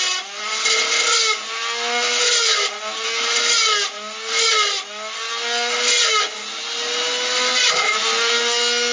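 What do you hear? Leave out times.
Electric drill motor running hard, its pitch sagging and recovering over and over as it is loaded.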